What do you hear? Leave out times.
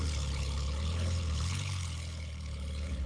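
Mid-engined Ferrari V8 idling steadily close by.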